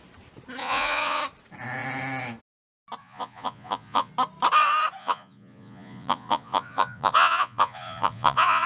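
Three wavering bleats from lambs, each under a second long. Then, after a short pause, a flock of hens clucking in quick, short calls, with a few longer cackles among them.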